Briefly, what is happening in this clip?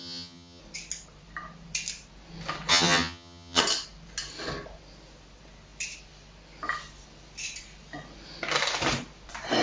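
Irregular clicks and scrapes of a kitchen knife on a ceramic plate as the ends are cut off small pickling cucumbers. Now and then a plastic zip-lock bag rustles as the cucumbers are put into it.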